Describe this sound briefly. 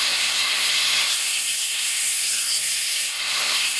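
Wood being sawn.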